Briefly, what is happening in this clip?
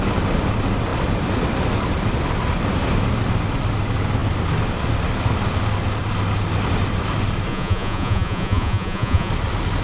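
Motorcycle engine running steadily at low speed, mixed with constant wind and road rumble.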